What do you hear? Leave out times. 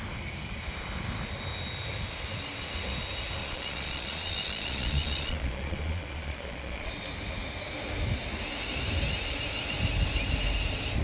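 London Northwestern Railway Class 350 electric multiple unit moving slowly past: a steady low rumble of wheels on rail, with high-pitched tones that start and stop several times.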